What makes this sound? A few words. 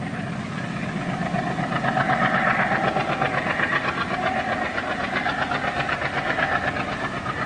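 diesel locomotive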